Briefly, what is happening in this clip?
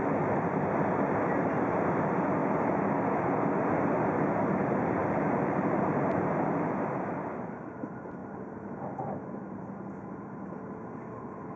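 E5 series Shinkansen running at speed, heard from inside the car: a steady, loud rushing rumble of wheels on rail and air noise.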